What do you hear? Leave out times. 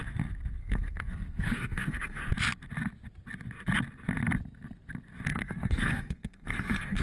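Rustling, scraping and knocking of clothing and snow rubbing against a body-worn action camera as the snowboarder shifts about on the ground.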